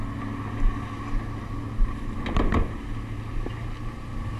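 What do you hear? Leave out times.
A vehicle engine idling with a low, steady hum, broken by a few sharp knocks.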